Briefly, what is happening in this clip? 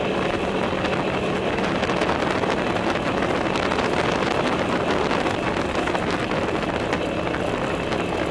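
TGB Blade 550 quad bike's single-cylinder four-stroke engine running at a steady cruising speed as the quad drives along a grassy track, an even engine drone with no change in pitch.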